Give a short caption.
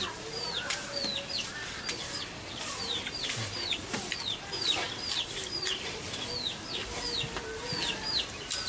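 Chickens calling.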